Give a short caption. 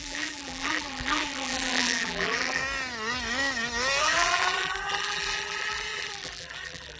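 Kyosho Mantis 1/10 nitro RC car's glow engine revving as it is driven.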